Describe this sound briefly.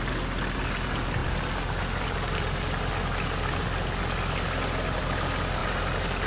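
Pork neck and pineapple simmering in their juices in a wide iron disc pan over coals: a steady sizzle with faint scattered pops.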